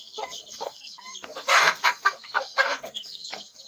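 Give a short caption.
Mother hen clucking repeatedly to her brood over the continuous high peeping of many chicks.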